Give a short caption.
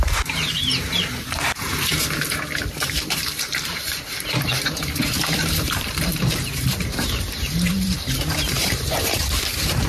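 Chickens clucking and peeping, many short high chirps in quick succession, with a few sharp knocks in the background.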